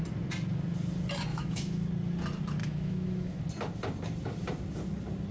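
Metal ladle knocking and scraping against a steel wok as pasta is stirred and tossed in a cream sauce, a dozen or so sharp clinks with a quick run of them about three and a half seconds in. A steady low hum runs underneath throughout.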